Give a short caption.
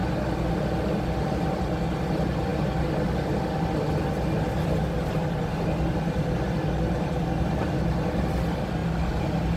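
Wright-bodied Volvo bus running, heard from inside the saloon: a steady engine drone with a few sharp knocks and rattles, spread through the run, from fittings that the uploader reports as faulty, with loose seats and a floor that moves.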